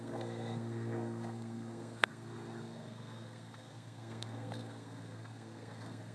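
A motor running steadily with a low hum, and one sharp click about two seconds in.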